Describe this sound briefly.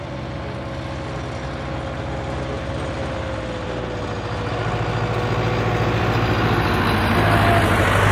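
Motor vehicle engine running steadily with a low hum.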